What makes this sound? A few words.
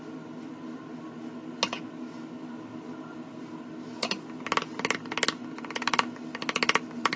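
kitchen utensils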